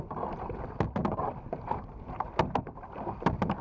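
Kayak paddling in choppy water: a double-bladed paddle dipping and splashing against a steady wash of water, broken by a dozen or so sharp, irregular slaps and knocks.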